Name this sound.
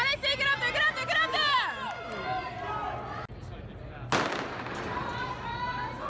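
starting gun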